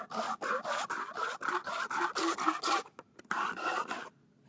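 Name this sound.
can scraping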